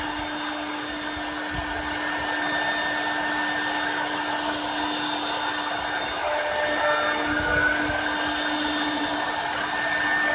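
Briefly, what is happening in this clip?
Four spindles of a multi-spindle CNC router (FORSUN FS1631-4H) running with a steady whine while the machine cuts into a wooden board. Shorter higher tones come and go over the whine as the heads work.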